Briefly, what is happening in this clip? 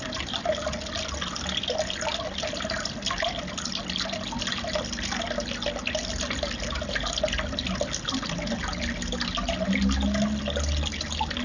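Aquarium water trickling and bubbling steadily.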